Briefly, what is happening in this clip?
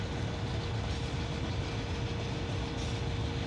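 Freight train hauled by a VL11 electric locomotive running through without stopping: a steady rumble of wheels on rail with clickety-clack and occasional sharp clicks, a steady hum underneath, and a brief squeal.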